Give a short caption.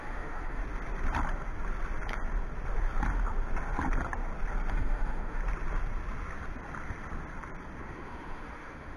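Whitewater rushing and churning below a weir, heard from a kayak at water level.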